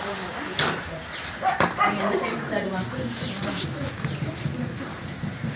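People talking in a language the recogniser did not catch, with a few short clicks or knocks about a second and two seconds in.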